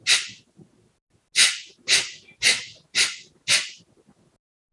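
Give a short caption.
Kapalbhati breathing.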